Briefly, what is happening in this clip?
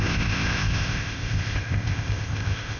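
Rush of wind and engine of a 2012 BMW F800GS parallel-twin motorcycle ridden at highway speed.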